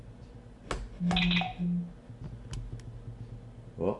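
Two smartphones tapped together with a light click, then two short buzzes from a phone as the Bump app registers the bump and brings up its connect prompt.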